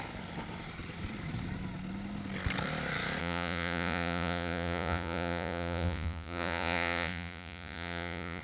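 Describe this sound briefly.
Motocross bike engine running hard, rising and falling in pitch as the rider throttles on and off and shifts through the gears.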